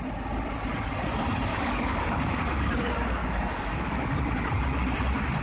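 Daikin RYP50CBV packaged air-conditioner outdoor unit running, a steady rushing noise over a low rumble.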